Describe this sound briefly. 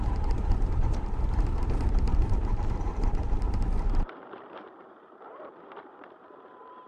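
Onboard sound of a Traxxas X-Maxx RC monster truck driving over gravel: a loud rumble of wind and tyres with many small clicks of stones.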